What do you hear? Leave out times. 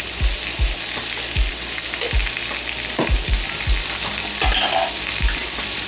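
Sliced onions and minced garlic sizzling in a hot skillet, with a metal spoon scraping and knocking against the pan as the garlic is stirred in.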